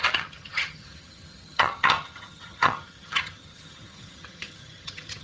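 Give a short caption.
Metal parts clicking and clanking as ATV snow plow mounting hardware is handled and fitted by hand.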